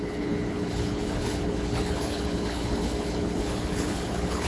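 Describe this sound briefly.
Shop room tone.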